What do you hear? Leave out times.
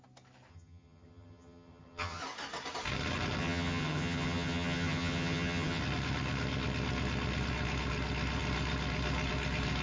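Cold start of a 1999–2006 Chevy Silverado V8 with long-tube headers, a catless Y pipe and straight-piped exhaust.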